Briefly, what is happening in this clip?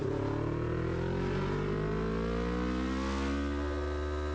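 Yamaha MT-03's 321 cc parallel-twin engine through an SC-Project full CRT aftermarket exhaust, loud as the bike is ridden through town. The revs climb and drop several times as it accelerates and shifts gears.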